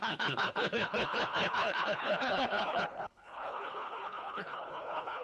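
A person laughing heartily in rapid, evenly spaced "ha-ha-ha" bursts for about three seconds. After a brief break, a quieter stretch of laughter follows.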